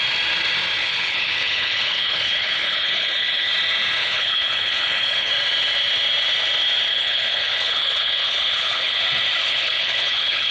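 HO-scale model diesel locomotives and coal cars running on the layout track: a steady, high-pitched whir of motors and wheels on rail.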